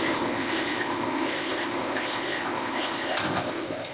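Sunnen rod-honing machine running with a regular pulsing hum, honing the big-end bore of a Ford Pinto connecting rod. There is a click about three and a half seconds in, after which the machine runs down.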